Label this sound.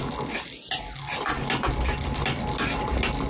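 toy steam engine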